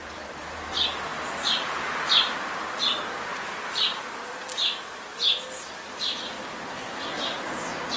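Hummingbird calling: a short, high chirp repeated about every two-thirds of a second, some of the notes doubled.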